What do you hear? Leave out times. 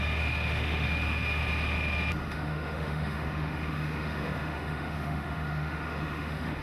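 Engines running steadily.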